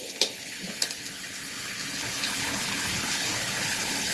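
Kitchen faucet's spray head running steadily onto a block of ice in a glass bowl of water, getting a little louder about two seconds in. A few light clicks in the first second.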